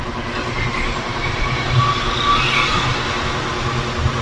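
Steady low background rumble with a faint steady hum, with no clear event standing out.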